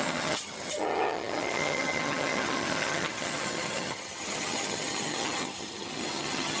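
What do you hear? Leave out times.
Amtrak passenger train arriving and rolling past, with steady wheel and engine noise.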